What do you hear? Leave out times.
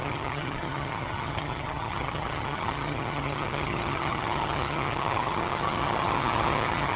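Motorbike being ridden along a street: its engine running under a steady, dense rumble of wind on the helmet-mounted microphone.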